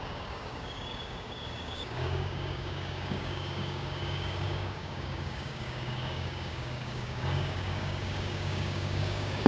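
A vehicle running steadily with a low hum, and a single sharp click near the end.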